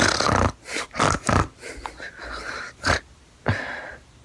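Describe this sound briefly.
A person snoring and breathing noisily while lying in bed, in about eight irregular short noisy breaths.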